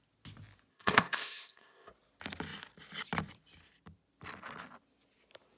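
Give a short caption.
Small hose fittings being handled and sorted.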